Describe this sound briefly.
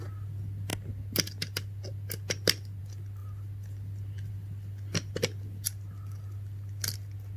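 Small screwdriver turning a screw in a Plarail toy train's plastic chassis, giving irregular small clicks and ticks.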